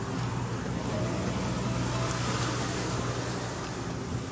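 Small outrigger boat's engine running steadily, a low even hum under a broad rush of wind and water.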